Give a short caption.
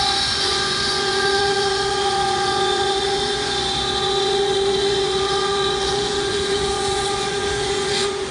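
The 9 kW spindle of an ATC CNC router whines steadily as the bit cuts through a wooden board. A higher cutting noise swells and eases as the tool moves along its path.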